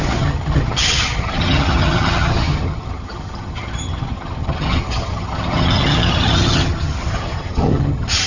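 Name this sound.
dump truck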